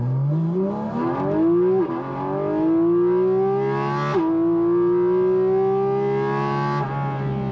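Porsche 718 Cayman GT4 RS's 4.0-litre flat-six accelerating, its note climbing through the revs. Quick PDK upshifts come about one and a half and four seconds in, then the revs drop about six and a half seconds in and the engine runs steadier.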